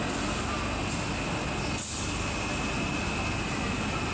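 PE stretch film production machine running: a steady mechanical noise with a constant high whine, and a short hiss about two seconds in.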